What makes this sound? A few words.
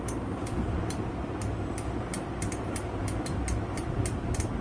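hand drill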